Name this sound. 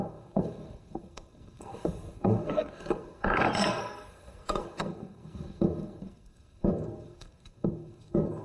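wrench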